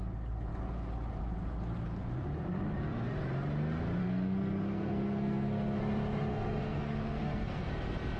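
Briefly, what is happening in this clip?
Yamaha F225 V6 four-stroke outboard motor driving a boat.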